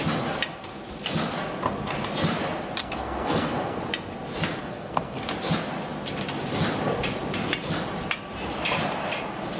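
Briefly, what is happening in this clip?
Factory clatter: irregular sharp metallic knocks and clanks as stainless-steel wire dish-rack parts are handled and worked at a press brake, over a steady workshop hum.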